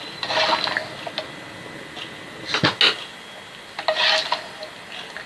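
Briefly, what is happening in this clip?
Cooked spaghetti being lifted with a metal spoon from a saucepan of its cooking water.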